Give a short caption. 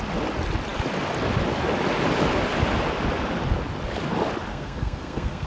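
Small waves washing onto a sandy shore.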